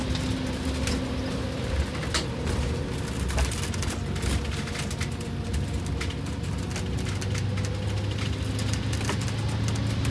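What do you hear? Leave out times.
Wanderlodge bus's Detroit Diesel 8V92TA two-stroke turbocharged V8 diesel running under way, heard from the cab with road noise and sharp interior rattles.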